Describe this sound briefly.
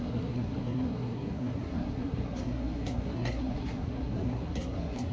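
Steady low mechanical hum.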